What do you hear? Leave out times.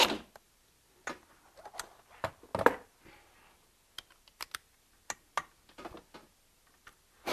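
Scattered metal clicks, clinks and knocks as a snowmobile's secondary clutch is put back together by hand.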